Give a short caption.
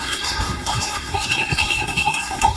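Sheep and goats of a grazing flock bleating.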